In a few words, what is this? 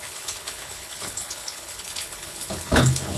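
frying pancake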